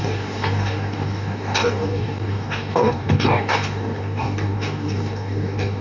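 Pots, pans and utensils clattering on a kitchen hob: a handful of knocks and scrapes, with one sharp clank about two and a half seconds in, over a steady low hum.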